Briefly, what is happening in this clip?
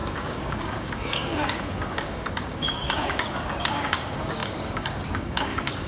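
Table tennis balls being struck by paddles and bouncing on tables.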